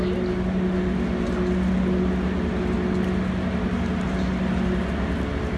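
Harbour ferry's engines and propulsion running with a steady drone while it manoeuvres into its berth: a constant low hum holding one pitch, with a fainter tone above it.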